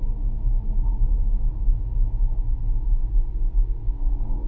Ventspils, Latvia, pier fence
Geophone on pier fence. Very low frequancies.